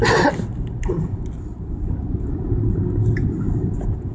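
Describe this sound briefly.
Steady low rumble inside a moving car.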